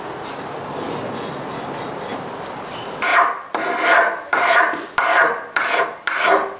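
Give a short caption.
Rough, repeated hand-tool strokes scraping across hardwood, alternating with a Ryobi random orbital sander running on a wooden tabletop to strip the old finish.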